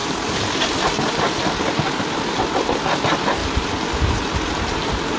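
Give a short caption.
A wooden spatula knocks and scrapes in a non-stick wok as fried chicken pieces are scraped in from a plastic container and stirred with frying onions, over a steady hiss.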